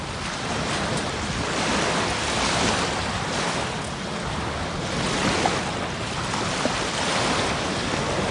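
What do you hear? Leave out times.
Small waves lapping and washing up onto a sandy beach.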